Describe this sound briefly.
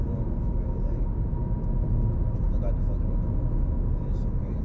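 Steady road and engine rumble inside the cabin of a moving car.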